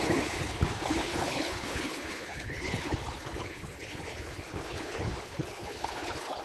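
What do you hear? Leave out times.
Strong wind buffeting the microphone in gusts over small waves lapping at the edge of a reservoir.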